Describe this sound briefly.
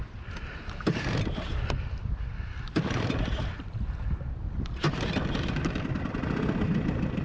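Yamaha outboard motor being pull-started several times, in short bursts, without catching; the engine is flooded.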